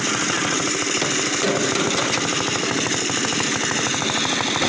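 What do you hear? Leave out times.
Drum concrete mixer running: its engine runs steadily with a fast, even rattle. It starts just after a short silence.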